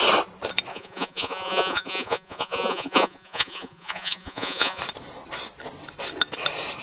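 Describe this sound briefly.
Close-miked eating of spicy boiled meat slices and rice with chopsticks from a porcelain bowl.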